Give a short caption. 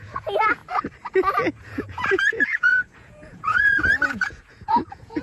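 Excited voices of an adult and a young child talking and calling out in quick bursts with short pauses.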